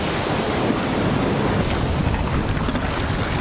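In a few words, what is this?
waves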